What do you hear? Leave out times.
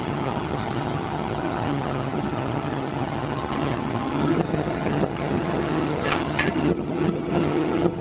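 Diesel engine of a 1999 International digger derrick truck running at raised speed to drive the hydraulic auger as it bores into the ground. The engine note dips briefly and recovers several times as the auger takes load.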